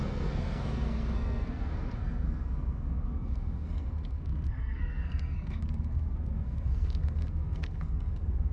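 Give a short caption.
Black-and-white cat meowing and purring while being stroked, over a steady low rumble.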